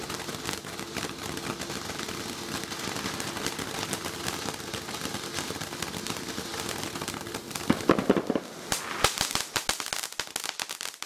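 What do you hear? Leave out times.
Windmill Brand 'Rock Your Heart' firework fountain spraying sparks.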